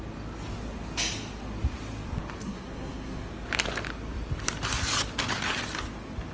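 A crumpled paper bag rustling and crinkling as it is handled and set down, in a few short spells about a second in and again from about four to five and a half seconds in, over a faint steady low hum.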